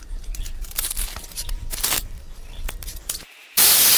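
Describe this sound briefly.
Clicks and rustles of hands handling and marking a wooden strip.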